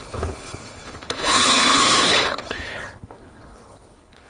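Cordless drill driving a pre-painted screw with a neoprene washer through metal reglet trim. It runs for just over a second about a third of the way in, then winds down as it stops.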